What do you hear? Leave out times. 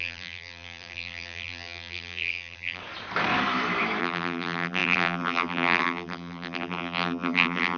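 Birds chirping steadily.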